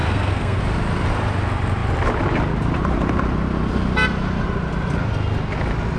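Steady engine hum and road noise from a moving vehicle in street traffic, with one short vehicle horn toot about three and a half seconds in. The engine note shifts near the end.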